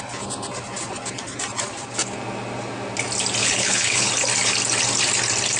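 Water poured from a plastic bucket into a long PVC-pipe anodizing tank, splashing and running steadily from about three seconds in. Before that come a few faint knocks as the aluminium sheet is handled in the pipe.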